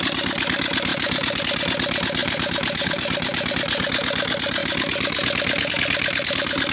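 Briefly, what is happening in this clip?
An engine running steadily at an even speed, with a rapid, regular beat.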